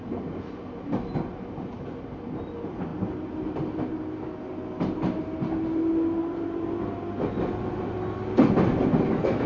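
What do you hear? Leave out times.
JR 205-series electric train running, heard from inside the car.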